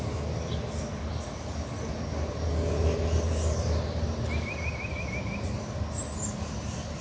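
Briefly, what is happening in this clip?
Outdoor ambience: a steady low rumble.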